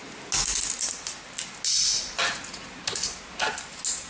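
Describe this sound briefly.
A small screwdriver prying a rotary encoder with push button off a dimmer's circuit board: irregular clicks and scrapes in scattered bursts.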